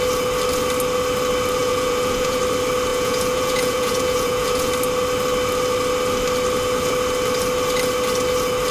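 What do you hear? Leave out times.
Chicken wings deep-frying in hot oil, a steady bubbling sizzle with faint crackles and no spattering, as wooden spatulas stir them in a nonstick wok. A steady hum runs underneath.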